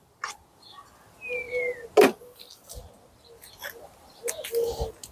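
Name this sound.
foam cannon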